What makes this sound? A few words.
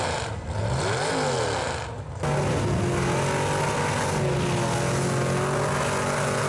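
truck engine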